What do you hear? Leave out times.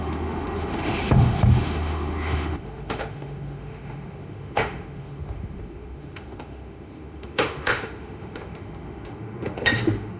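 Scattered knocks and clinks as a Zojirushi rice cooker and its metal inner pot are handled and set down.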